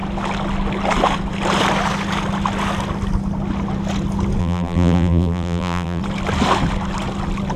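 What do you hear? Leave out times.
Wind buffeting the action-camera microphone and water washing along the hull of a small sailboat under sail, rising and falling in uneven gusts with a few brief crackles. A steady low hum sits underneath.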